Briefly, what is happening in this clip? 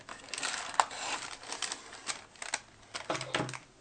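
A cardboard product box being opened and unpacked by hand.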